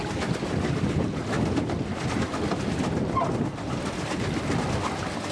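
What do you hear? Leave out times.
Steady rumbling noise of a boat under way on open water.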